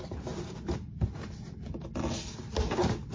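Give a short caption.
Fabric ribbon being pulled and slid off a cardboard gift box: light rustling and scraping against the board, with a few small taps.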